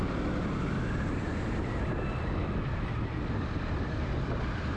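Motorbike on the move: a steady engine and heavy wind rushing over the rider's microphone.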